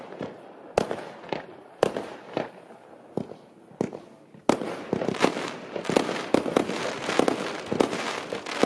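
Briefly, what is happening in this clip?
Klasek Fireworks Show 212 multi-shot fireworks cake firing: a rapid series of sharp bangs from shots launching and bursting.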